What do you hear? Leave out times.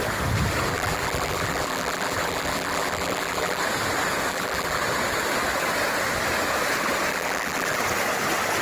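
Shallow stream water rushing over stones in a narrow channel, with a small waterfall cascading down a grassy bank into it: a steady, even rushing noise.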